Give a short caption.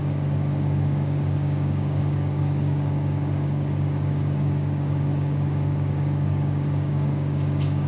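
Steady low hum of a cold room's wall-mounted refrigeration unit and its fan, even and unchanging.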